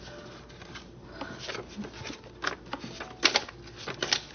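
Paper banknotes being handled and counted by hand: soft rustling of bills with several crisp flicks and snaps, most of them in the second half.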